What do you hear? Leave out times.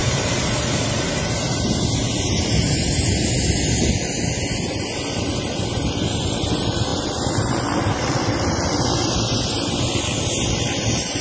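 A small boat's engine hums steadily under wind rush on the microphone.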